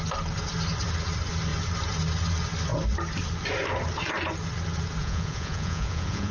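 Squid pieces sautéing in a stainless steel pan: a spatula scrapes and clicks against the pan briefly at the start, then the pan sizzles with a cluster of crackles about two and a half to four and a half seconds in. A steady low hum runs underneath.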